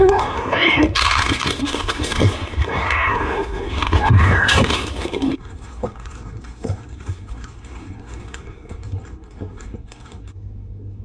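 Several domestic cats meowing loudly and insistently at close range, their calls overlapping, with two brief rattling noises among them. About five and a half seconds in it turns much quieter: faint crunching and small clicks as the cats eat dry kibble from bowls.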